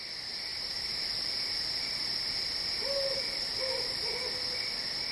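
Night-time ambience: crickets chirring steadily and high, with an owl hooting three times about three seconds in.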